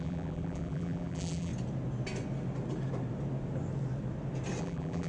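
Steady diesel engine running at idle, like a locomotive in the depot, giving a constant low hum. A few short, sharp scraping noises sound over it, about one, two and four and a half seconds in.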